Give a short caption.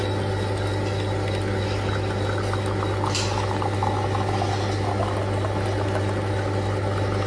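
Franke A1000 bean-to-cup coffee machine brewing.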